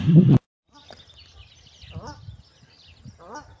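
A voice talking that cuts off abruptly about half a second in, then faint outdoor quiet with a few brief, faint calls.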